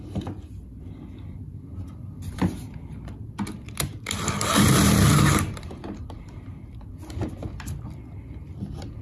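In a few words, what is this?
cordless drill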